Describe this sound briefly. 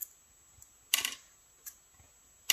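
Small lock-cylinder pins being pushed out of the plug with a pick and dropping into a sorting tray.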